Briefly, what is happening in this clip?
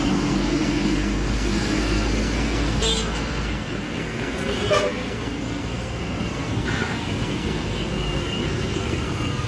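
Street traffic: vehicle engines running past, with short horn toots now and then.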